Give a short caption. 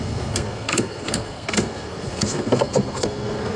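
Scattered clicks of the ignition key being handled and turned in a Buick Regal.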